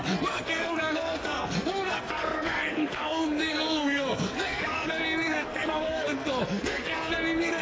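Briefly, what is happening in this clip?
Football radio commentator's drawn-out goal cry.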